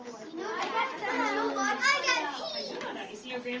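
Young children's voices, several talking and calling out over one another at once.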